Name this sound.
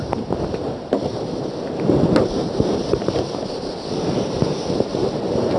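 whiteboard eraser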